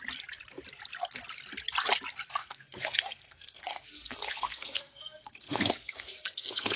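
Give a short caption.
Small irregular water splashes, drips and gurgles from a rod and line being jiggled at an eel hole in paddy-field water (urek-urek), the wet clicks coming unevenly and closely spaced.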